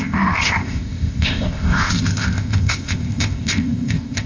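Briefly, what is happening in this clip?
Dried red chillies crackling and rustling as they are handled on a stone grinding slab, in short bursts with light clicks.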